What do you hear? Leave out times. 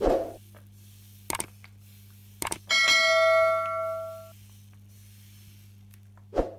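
Knocks and taps as a plastic squeeze bottle of batter is handled over a metal crepe pan.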